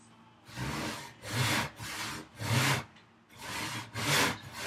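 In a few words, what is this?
hand saw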